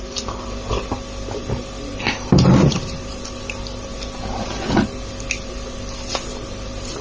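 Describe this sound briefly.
A person chewing and biting fried pakoras (gram-flour fritters of potato, onion and green chilli) close to the microphone, with many small crunches and mouth clicks over a faint steady hum.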